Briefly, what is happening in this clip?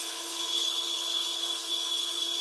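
Mr. Coffee Simple Grind blade coffee grinder's motor running steadily while grinding a half load of beans toward a fine grind.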